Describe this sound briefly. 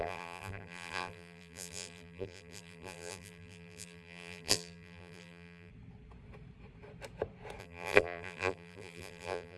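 Chef's knife cutting through a raw carrot onto a plastic cutting board: sharp knocks of the blade striking the board, coming in irregular clusters with quieter pauses between as the carrot is turned and repositioned.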